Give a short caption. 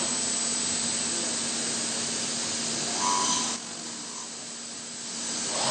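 MATEC 30 HV 5-axis machining center running: a steady high whine and hum from the machine, with several short whines that rise and fall as the spindle head traverses its axes.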